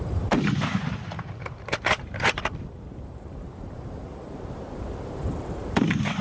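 Two rifle shots from a 1903 Springfield bolt-action rifle, each a sharp crack with a rumbling tail, about half a second in and again near the end. In between, around two seconds in, comes a quick run of metallic clicks as the bolt is worked to chamber the next round.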